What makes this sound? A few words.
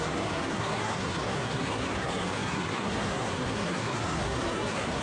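creek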